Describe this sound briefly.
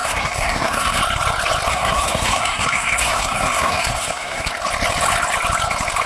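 Insert face mill on a metal planer mill cutting a continuous bevel along a long metal bar.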